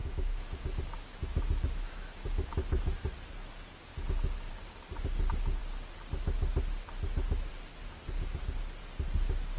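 Small bird pecking at a hanging seed feeder: bursts of rapid dull taps, a few strokes each, coming about once a second with short pauses between.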